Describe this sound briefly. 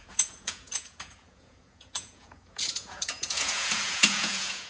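Light metallic clicks and clinks of hand tools.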